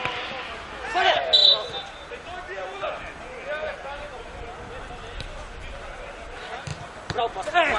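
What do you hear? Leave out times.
Players' voices shouting and calling during a mini-football match, with the thuds of the ball being kicked now and then.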